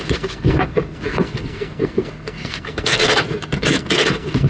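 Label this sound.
plywood scraping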